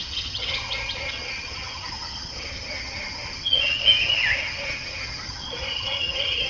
Birds singing, For wetlands, Frogs chirping